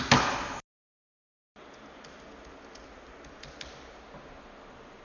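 A short loud burst of noise right at the start that cuts off abruptly, followed after a gap of silence by quiet room tone with a few faint, irregular clicks and a small knock near the end.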